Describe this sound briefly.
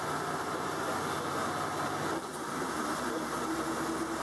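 Jelcz 120MM/2 city bus heard from inside the passenger cabin.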